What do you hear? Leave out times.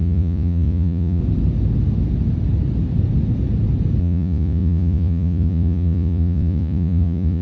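Steady low cabin rumble inside an Airbus A320 in flight: engine and airflow noise, even throughout with no distinct events.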